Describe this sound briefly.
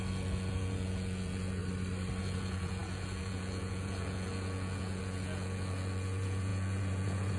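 The Airbike 103 ultralight's Kawasaki 440 two-stroke twin engine running steadily at low speed.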